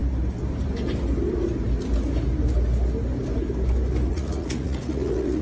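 Racing pigeons in a loft cooing over one another, with a few short sharp clicks and a steady low rumble underneath.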